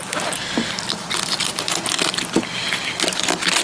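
Fillet knife cutting into a sauger behind the gill plate on a plastic cutting board, working down toward the backbone: a run of small irregular clicks and scrapes.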